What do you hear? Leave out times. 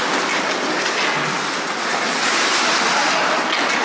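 Ice hockey rink noise during live play: a steady wash of skates scraping the ice.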